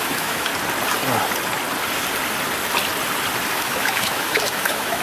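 Steady rush of water running through a small dam, with small splashes and drips as a hooked pole is worked in the water.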